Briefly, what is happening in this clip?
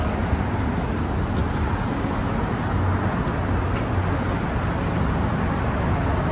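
Steady city street traffic: a constant rumble and wash of passing cars and engines.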